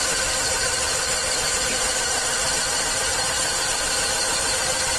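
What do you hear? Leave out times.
LEGO L motor driving a pneumatic pump, running steadily as a faint whir with a fast, even ripple while the arm is worked by the valve switches.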